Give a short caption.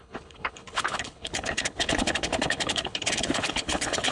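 Hand ratchet wrench clicking in quick runs as bolts are turned on an ATV plow mount plate, with short pauses and occasional sharper metal knocks between runs.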